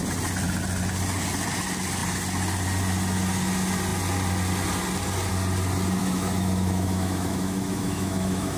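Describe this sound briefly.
Kubota DC-70 Plus rice combine harvester running steadily as it harvests, a loud, continuous engine and machinery drone with a low hum that pulses slightly.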